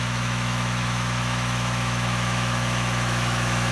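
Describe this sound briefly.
Store 404 tractor's diesel engine running steadily at an even pitch, pulling through mud and up a track. It grows steadily louder as the tractor comes closer.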